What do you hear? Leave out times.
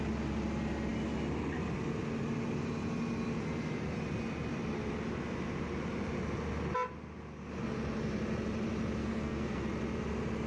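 Caterpillar 320C excavator's diesel engine and hydraulics running steadily while it digs wet mud, a constant pitched drone.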